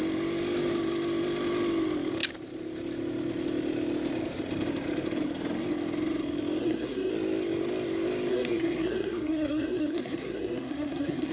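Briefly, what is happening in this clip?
2006 KTM 200 XC-W's two-stroke single-cylinder engine running under load, its pitch wavering up and down with the throttle.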